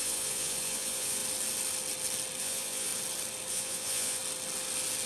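100 W laser cleaner ablating organic growth off a nickel-aluminium bronze boat propeller: a steady, bright hissing crackle with a steady mid-pitched tone beneath it.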